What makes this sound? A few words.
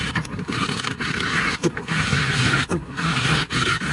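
file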